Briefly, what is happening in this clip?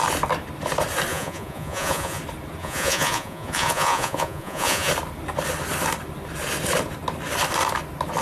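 Plastic rollers and knobs of a hand-turned Kururin Macky sushi roll maker being worked by hand.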